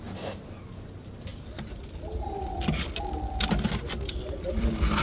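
Sticks of firewood knocking together as they are pushed into a wood fire, a cluster of sharp clicks about halfway through, followed by a short rushing noise. A bird calls in the background.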